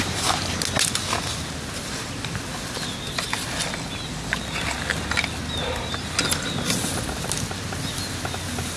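Light scattered clicks and rustles of dry sticks, twigs and grass being handled at a smouldering campfire, with one sharp snap about half a second in.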